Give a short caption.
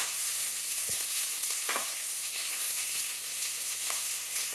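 Cabbage and wiener sausages frying in a pan: a steady sizzle with scattered crackling pops.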